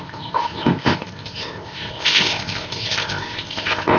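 Clinks and knocks of hand tools and engine parts being handled on an open motorcycle crankcase. A rushing hiss comes in about halfway through, and a sharp clatter near the end is the loudest sound.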